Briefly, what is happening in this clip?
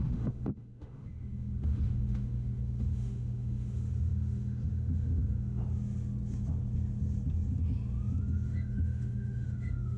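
Emergency-vehicle siren wailing.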